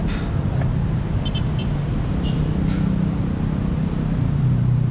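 Steady road traffic from cars and motorbikes, a continuous engine rumble and hum that grows a little louder near the end.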